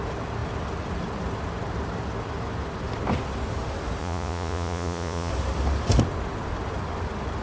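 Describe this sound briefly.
Inside a parked car, a steady low hum runs while the car's power window glass slides up.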